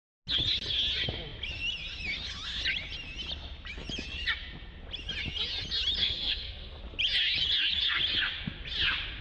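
A baby macaque screaming in high, wavering cries, in repeated bouts, starting about half a second in and loudest near the end.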